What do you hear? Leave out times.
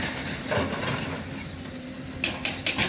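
Heavy diesel engines of a dump truck and an excavator running steadily.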